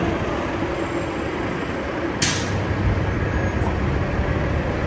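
Steady rumble of city traffic, with a short sharp hiss of air about halfway through: a bus's air brakes releasing.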